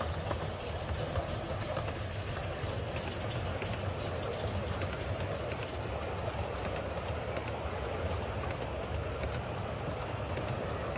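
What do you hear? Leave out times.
A 10¼-inch-gauge miniature steam train approaches and runs past, its carriages rolling by on the track.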